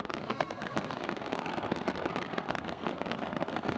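Fireworks finale barrage: many aerial shells bursting in rapid, overlapping succession, a dense run of bangs and crackles with no let-up.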